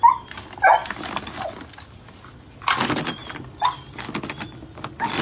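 A dog barking and yipping a few times in short, sharp calls, twice near the start and again about four seconds in, with a brief rustling noise just before the last call.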